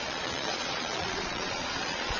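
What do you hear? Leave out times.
A steady, even hiss with no rhythm or tone, holding at one level throughout.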